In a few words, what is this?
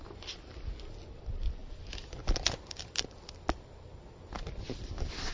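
rustling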